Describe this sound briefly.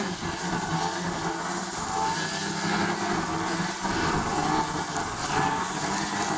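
A vehicle's engine running steadily.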